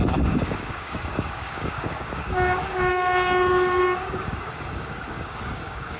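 Horn of the GE diesel-electric locomotive GEK 4005, heard from a distance as its train moves away: a short toot, then a longer blast of about a second. A brief low rumble is heard near the start, and the train's running gives faint scattered clicks.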